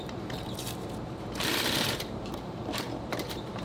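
Industrial sewing machine running in a short burst of stitching about one and a half seconds in, followed by a few light clicks.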